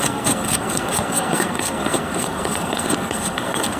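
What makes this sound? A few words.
clicks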